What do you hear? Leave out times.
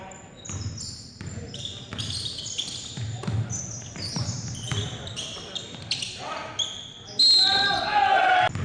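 Live basketball game sound: a ball bouncing on a hardwood gym floor amid indistinct players' voices, echoing in a large gym.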